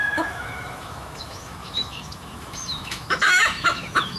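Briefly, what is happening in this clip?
Chickens clucking and calling faintly.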